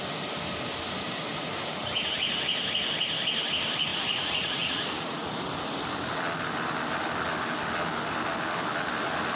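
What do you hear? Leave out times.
Web-fed printing press running steadily, the drive and rollers making a continuous mechanical noise as the printed paper web feeds through.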